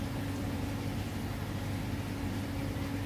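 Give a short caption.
Steady hum of fish-tank equipment, one constant low tone over an even hiss.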